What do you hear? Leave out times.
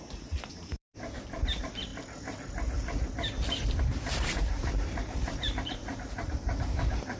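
Outdoor rural ambience.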